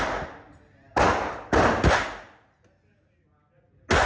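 .22 LR semi-automatic pistol firing five single shots, each a sharp crack followed by a short echo off the walls of an indoor range. The shots come irregularly: one, another about a second later, a quick pair, then a last one near the end.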